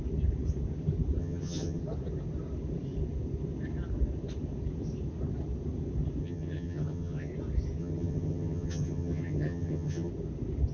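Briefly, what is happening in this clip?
Steady cabin noise of a jet airliner in flight on approach, the engine and airflow sound low and even. A few faint clicks and brief higher sounds sit over it.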